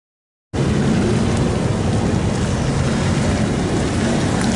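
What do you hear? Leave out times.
Steady rain falling, heard as a constant hiss with a heavy low rumble underneath.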